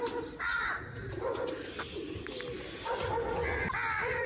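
Crows cawing: a call about a second in and a longer run of calls near the end, with other birds calling underneath.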